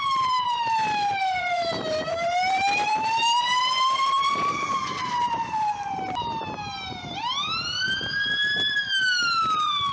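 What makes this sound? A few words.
siren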